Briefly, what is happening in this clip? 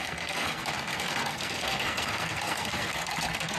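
Many marbles rolling and clattering through a marble run of plastic tubes and wooden tracks: a dense, steady stream of clicks and rattles.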